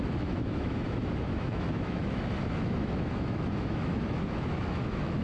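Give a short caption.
Steady wind noise on the microphone of a BMW R1200GS Adventure motorcycle under way, a dense low rush that does not let up.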